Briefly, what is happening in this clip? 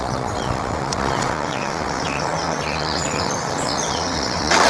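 Steady low drone of a parked Colas Rail Class 70 diesel locomotive idling.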